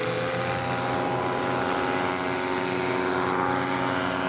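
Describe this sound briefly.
Paramotor engines and propellers running steadily, several engine tones overlapping and drifting slightly in pitch.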